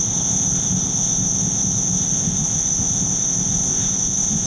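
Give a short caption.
Insect chorus, a steady high-pitched trill that does not let up. Three short clusters of chirps sound over it.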